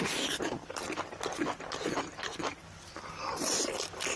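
A man eating: slurping and chewing mouthfuls of aged kimchi and pork from gukbap, in irregular wet smacks and crunches, loudest near the start and again about four seconds in.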